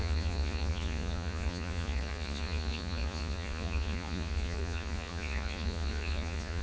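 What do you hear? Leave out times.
Shallow stream trickling over pebbles.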